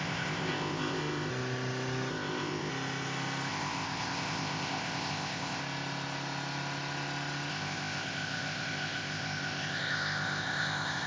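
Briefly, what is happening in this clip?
VW Golf Mk3 1.9 TDI four-cylinder turbodiesel held at steady high revs in a burnout, the drive wheels spinning.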